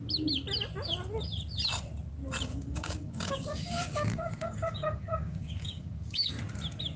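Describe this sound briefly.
A snakehead fish scraped and cut against an upright boti blade, giving runs of short, sharp scraping clicks. Hens cluck on and off between the runs.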